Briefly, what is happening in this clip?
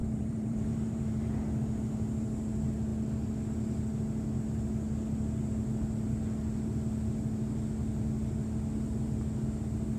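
An engine running steadily at one even speed: a constant drone that holds the same pitch throughout, with a faint high whine above it.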